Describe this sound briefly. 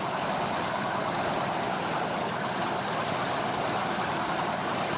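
A 7¼-inch gauge miniature railway train running along its track, heard from one of its riding cars: a loud, steady running noise with no clear beat.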